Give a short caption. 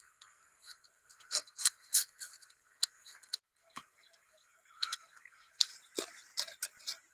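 Close-up eating sounds.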